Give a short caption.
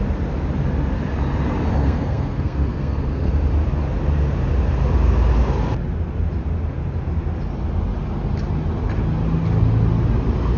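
Street traffic with double-decker buses driving past.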